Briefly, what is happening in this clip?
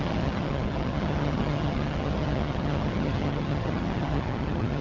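Steady, loud rush of fast-flowing river water, even and without rhythm.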